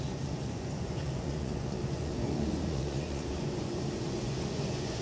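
Car driving along, heard from inside the cabin: a steady low engine hum with tyre and road noise.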